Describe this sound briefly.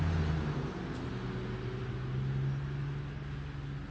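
A motor vehicle passing on a road.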